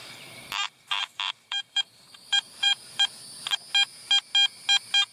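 Garrett AT metal detector giving a rapid string of short, same-pitched beeps, about four a second, as its coil is swept over a strong buried target.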